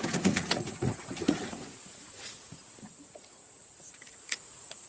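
A freshly caught fish splashing and knocking as it is put down, a jumble of wet slaps and knocks for about a second and a half. Then it goes quiet apart from a steady high insect chirring and one sharp click near the end.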